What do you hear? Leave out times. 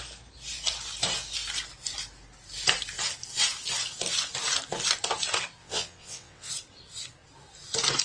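A spoon stirring a wet mix of margarine, eggs, sugar and condensed milk in a plastic tub.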